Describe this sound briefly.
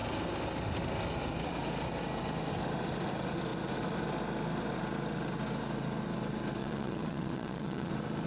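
Walk-behind snowblower's small gasoline engine running steadily while clearing snow.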